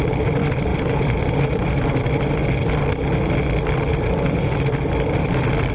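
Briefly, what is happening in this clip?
Skateboard urethane wheels rolling over rough asphalt: a loud, steady rumble carried straight into a camera mounted on the board.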